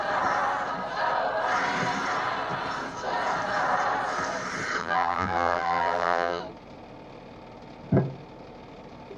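A woman's harsh, growling demonic screams in about four long bouts, acted as a possessed woman, breaking off suddenly about six and a half seconds in. A single thump follows near the end.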